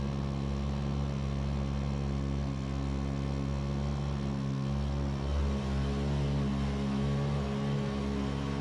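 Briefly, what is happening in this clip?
Jet-drive motor on a fishing kayak running steadily at cruising speed.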